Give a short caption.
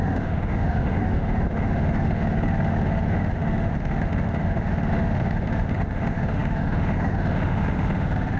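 Harley-Davidson V-twin motorcycle engine running steadily under way while climbing a mountain road, heard from a camera mounted on the bike.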